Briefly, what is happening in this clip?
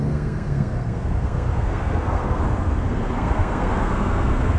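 Steady low outdoor rumble with a hiss over it, starting suddenly at a cut.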